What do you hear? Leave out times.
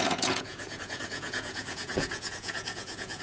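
Coloured pencils clicking and clattering as a bundle of them is handled.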